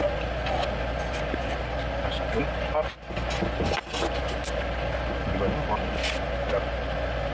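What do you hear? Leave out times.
Hand work on a bench over a steady background hum: scattered clicks and knocks of small parts being handled.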